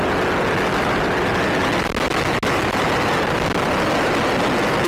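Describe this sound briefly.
Loud wind noise buffeting an SJCAM SJ8-series external microphone that is mounted on the side of a motorcycle helmet with only its stock foam cover, with the motorcycle's running and road noise underneath. The sensitive mic is overwhelmed by the wind at riding speed.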